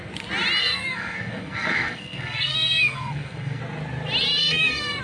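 A domestic cat meowing three times, about two seconds apart. Each call is a long meow that rises and then falls in pitch.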